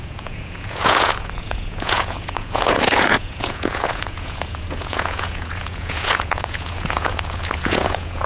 Sound effects > Human sounds and actions
GRAVEL WALK 02
Some steps on small gravel / dust road at night. low level ambient sounds also discernible. Unprocessed sound made with Zoom recorder